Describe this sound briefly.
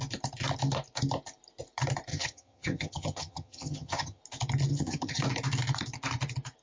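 Typing on a computer keyboard: runs of rapid key clicks broken by short pauses.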